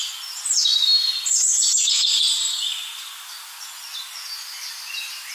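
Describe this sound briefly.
Small birds singing: bursts of rapid high trills and chirps.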